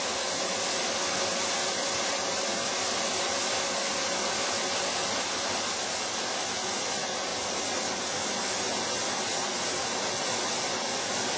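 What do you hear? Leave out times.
Dahlstrom steel coil slitting line running: a loud, steady mechanical noise with a faint hum in it, from strip steel passing through the slitter and rewinding on the recoiler.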